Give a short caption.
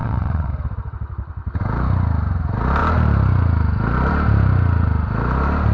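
TVS Ntorq 125 scooter's single-cylinder engine through its stock exhaust, revved in repeated throttle blips with sharp clicks at the peaks of several blips.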